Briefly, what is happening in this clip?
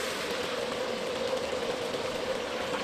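Wok cooking in a commercial kitchen.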